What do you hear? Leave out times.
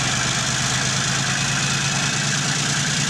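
Leopard 2 tank's V12 diesel starting.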